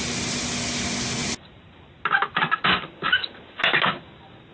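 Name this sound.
running water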